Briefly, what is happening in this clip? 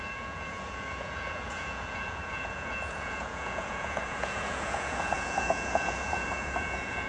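Amtrak Empire Builder's GE Genesis diesel locomotives approaching and passing close by, growing steadily louder.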